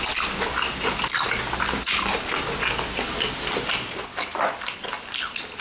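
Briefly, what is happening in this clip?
Close-miked mouth sounds of a person chewing a hand-fed mouthful of nasi padang rice with sauce: many quick wet clicks and lip smacks.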